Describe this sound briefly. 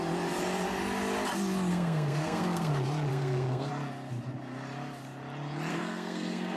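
Renault 5 slalom car's engine revving hard.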